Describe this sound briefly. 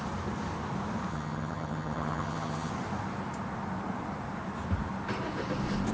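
2014 Kia Rio's 1.6-litre 16-valve DOHC inline-four started with the key.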